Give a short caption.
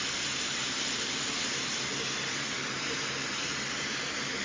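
A Lockheed C-130J Hercules transport taxiing with its four turboprop engines running: a steady high-pitched whine over the drone of the propellers.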